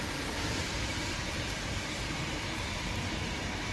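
HO scale model coal train running past: a steady rolling noise from the hopper cars' wheels on the track.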